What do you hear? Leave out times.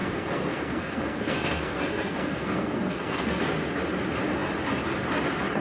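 Metro train running at speed, heard from inside the carriage: a steady rumble of wheels on rails with occasional clacks.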